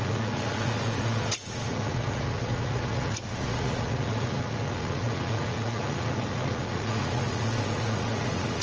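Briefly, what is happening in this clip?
Submerged arc welding rig: a steady low hum of the welding equipment with two sharp clicks.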